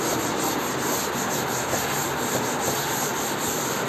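Chalk being wiped off a green chalkboard with a board duster: a steady, dry rubbing of the pad across the board.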